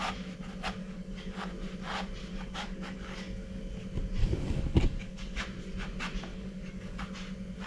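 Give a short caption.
Small knife slicing lengthwise through a long purple eggplant, making short, irregular scraping cuts through the skin and flesh.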